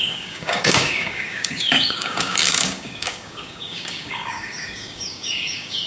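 A few sharp metallic clicks and knocks from a socket ratchet snugging up the shift rod bolt in an outboard's lower leg. Birds chirp faintly in the background.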